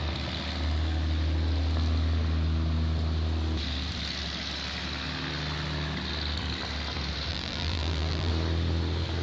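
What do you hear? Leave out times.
Large engines idling, a steady low hum.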